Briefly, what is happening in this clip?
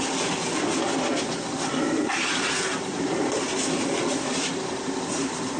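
Shaving brush swishing and scratching softly over a lathered, stubbly face, working up shaving lather.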